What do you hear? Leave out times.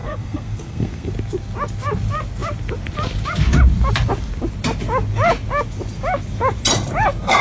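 Four-day-old Labrador retriever puppies squeaking and whimpering in their sleep: many short high peeps that rise and fall in pitch, coming in loose runs.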